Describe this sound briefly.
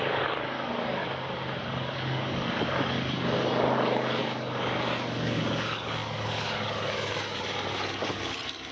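The twin Wright R-2600 radial engines of a B-25 Mitchell bomber running at takeoff power as it climbs out and flies past overhead.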